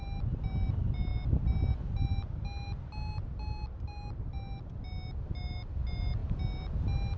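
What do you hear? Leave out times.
XCtracer Mini IV paragliding variometer beeping in a continuous run of short beeps whose pitch drifts up and down, the climb tone that signals the glider is rising in lift. Under it, a steady low rumble of wind from the airflow on the microphone.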